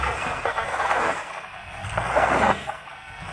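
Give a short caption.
Toyota Veloz MPV climbing a steep dirt and gravel slope, its engine working hard and its tyres crunching over loose stones, loudest in two surges as it passes.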